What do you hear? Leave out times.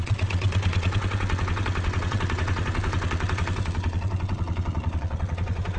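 Small fishing boat's engine running under way with a steady, even low chugging.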